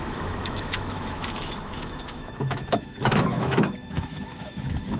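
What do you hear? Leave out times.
A car running and rolling slowly through an underground car park, its engine and tyre noise echoing off the concrete.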